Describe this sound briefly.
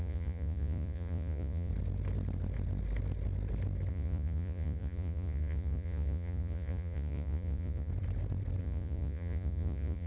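Steady low rumble of road vibration and wind noise picked up by a GoPro Hero 2 mounted on a bicycle's seat post as the bike rolls over brick-paved and asphalt streets.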